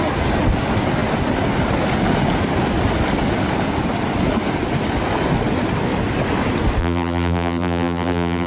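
Hot volcanic mudflow (lahar) of steaming mud and debris rushing down its channel, a loud, steady rushing noise.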